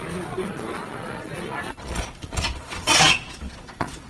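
Busy restaurant dining room: a murmur of overlapping voices with dishes and cutlery clinking, and a sharp louder clatter about three seconds in.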